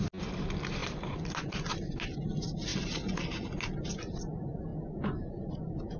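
Small pieces of cut paper being handled by hand on a work mat: soft crinkling with several sharp ticks and taps, a cluster of them about one and a half seconds in. The sound drops out for an instant twice.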